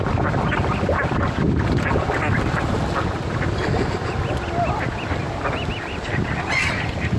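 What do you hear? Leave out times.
Mallard ducks quacking among other waterbird calls, many short calls overlapping throughout.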